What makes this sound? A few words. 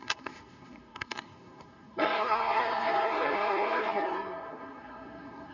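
train horn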